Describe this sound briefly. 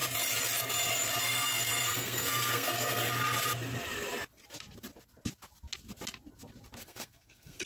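Band saw running with a steady motor hum while it rips a thin wood strip. The cutting noise comes in several long stretches with brief lulls between them.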